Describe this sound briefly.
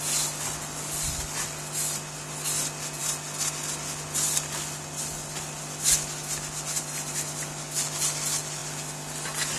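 24-inch Värnamo metal shaper running.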